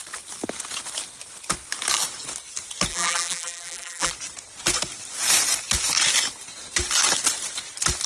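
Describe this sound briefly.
Machete chopping and prying into a young bamboo shoot.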